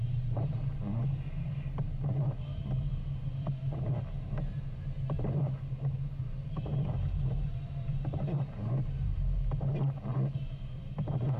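Car cabin driving noise on a wet road: a steady low engine and tyre hum, with irregular light taps and knocks over it.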